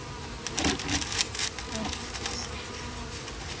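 Honeybees buzzing around the hive, with a few short knocks and scrapes about a second in as a styrofoam insulation board is worked into place on top.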